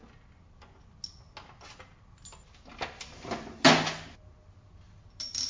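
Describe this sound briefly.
Small steel parts clinking as they are picked out of a metal tool drawer.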